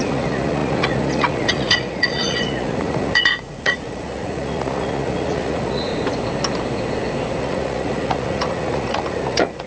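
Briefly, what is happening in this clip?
Wrench clinking against metal in a car's engine bay.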